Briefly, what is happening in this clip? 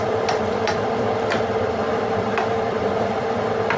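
Steady mechanical hum with a constant tone.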